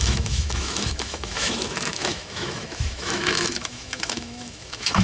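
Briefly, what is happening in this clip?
Rustling and crinkling.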